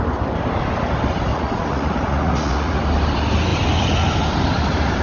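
Street traffic with a heavy vehicle's engine rumbling low, and a sudden hiss starting about halfway through that carries on.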